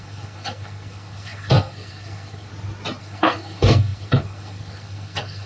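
A few sharp knocks and clatters of kitchenware being handled, the loudest about four seconds in, over a faint steady low hum.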